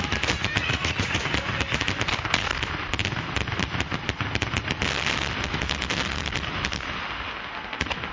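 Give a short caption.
Fireworks barrage.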